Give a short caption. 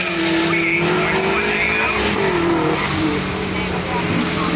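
Car on an autocross course, its engine revving up and down through the turns while the tyres squeal.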